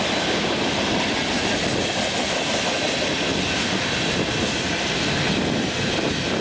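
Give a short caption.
A long freight train's cars, covered hoppers and tank cars, rolling steadily past: the continuous noise of steel wheels running on the rails.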